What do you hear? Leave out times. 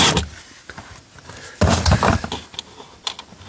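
Milwaukee M12 Fuel impact driver backing out 8 mm bolts. It runs in several short bursts.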